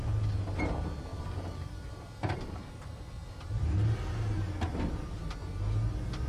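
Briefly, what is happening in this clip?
Truck engine running as the truck drives through a parking structure.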